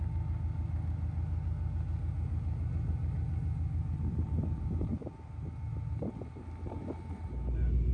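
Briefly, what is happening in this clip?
ProCharger-supercharged engine of a Chevy OBS pickup idling with a steady, evenly pulsing exhaust rumble.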